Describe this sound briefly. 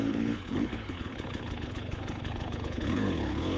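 Dirt bike engine revving up and down as the bike is ridden on a trail, its pitch rising and falling repeatedly.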